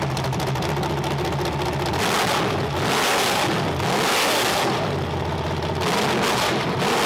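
Carbureted engine with open headers running on an engine run stand, loud and raw. It is revved up in several blips by hand at the carburetor throttle, about a second and a half to two seconds apart, and drops back to a fast idle between them.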